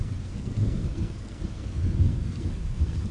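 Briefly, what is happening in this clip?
Steady rain falling on a hard wet surface, with low thunder rumbling underneath.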